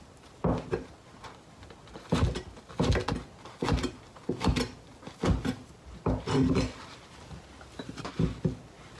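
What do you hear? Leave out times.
Kitchen knife cutting through aburaage (deep-fried tofu) and striking a plastic cutting board.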